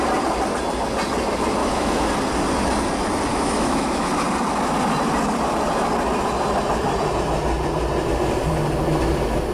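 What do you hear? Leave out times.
Norfolk Southern freight train's cars rolling past, a steady, loud rumble of steel wheels running on the rails.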